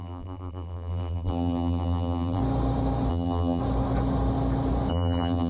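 Claas Lexion combine harvester's diesel engine running steadily, coming in loud about a second in. Two short high beeps sound near the end.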